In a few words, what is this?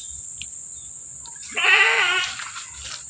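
animal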